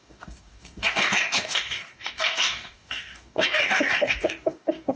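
A baby laughing in high-pitched bursts of giggles, then a run of quick rhythmic laughs in the second half.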